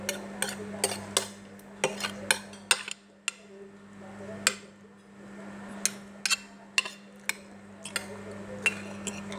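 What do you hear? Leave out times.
Metal spoon and fork clinking and scraping against a plate while eating: many sharp, irregular clicks, with a couple of short lulls, over a steady low hum.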